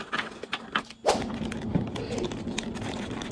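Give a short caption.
Plastic snack wrappers and a paper biscuit carton being handled, crinkled and torn open by hand.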